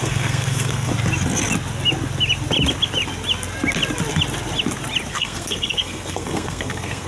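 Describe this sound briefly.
A crowd of ducklings peeping, with many short high chirps coming in clusters.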